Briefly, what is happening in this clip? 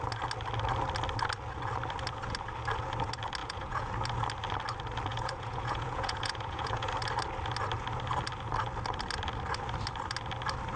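Mountain bike rattling and its tyres crunching over loose rock and gravel, heard from a camera mounted on the rider.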